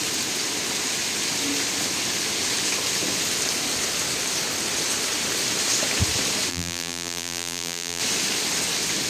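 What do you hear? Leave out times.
Steady rain falling on grass and leaves: an even hiss with scattered drop ticks.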